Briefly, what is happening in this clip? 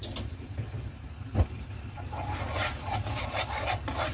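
Silicone spatula stirring a watery tomato sauce in a nonstick wok, scraping and sloshing over a low sizzle as water is mixed into the sauce.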